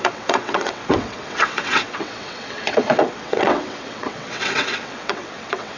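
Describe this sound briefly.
Pliers clicking and scraping on a metal hose clamp while the transmission cooler hose is fitted to the radiator: irregular sharp metallic clicks.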